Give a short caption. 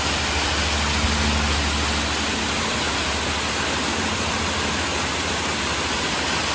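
Stream cascading over rock ledges in a small woodland waterfall, a steady rushing of water running high after a rainstorm.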